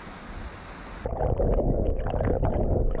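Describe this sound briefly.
A steady rush of water.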